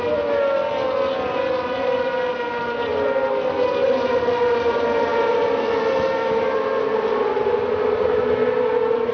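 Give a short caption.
A pack of GP2 single-seater race cars running at high revs, their naturally aspirated V8 engines screaming together. Several engine notes overlap, their pitch slowly falling.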